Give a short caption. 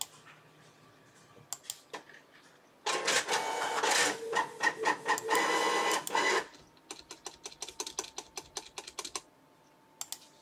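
Computer keyboard typing: scattered key clicks.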